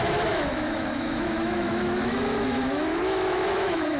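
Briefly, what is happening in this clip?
Brushless motors and propellers of an FPV racing quadcopter on a 3S lipo, heard through its onboard camera: a loud, steady buzz whose pitch rises and falls with the throttle, with a thin high whine over it.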